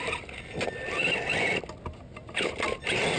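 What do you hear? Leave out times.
Axial Wraith RC rock crawler's 27-turn brushed motor and geared drivetrain whirring in short, uneven bursts as it climbs over boulders, with scattered knocks and scrapes of its tyres and chassis against the rock.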